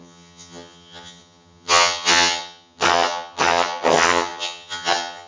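Sharp metal strikes on a stamped steel Wiremold backing plate as its round centre knockout is knocked out. The strikes come in an irregular run of about nine, starting about one and a half seconds in, each ringing briefly.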